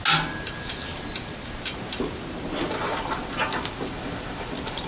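A single sharp metallic clack about half a second in, with a brief ring, from the lever mechanism of a 1957 Faema Marte lever espresso machine, followed by faint irregular ticks.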